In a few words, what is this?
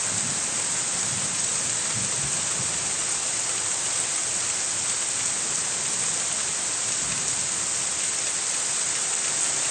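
rain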